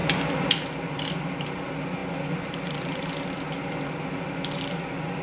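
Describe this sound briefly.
Ratchet torque wrench clicking as the camshaft gear bolts of a Chrysler 383 big-block are tightened.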